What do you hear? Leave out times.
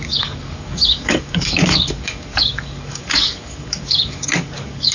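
Plastic speaker adapter ring being worked with pliers, its unneeded mounting tabs cut and snapped off: an irregular run of clicks and sharp snaps with short high squeaks of plastic.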